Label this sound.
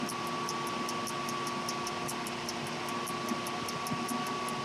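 pocket watch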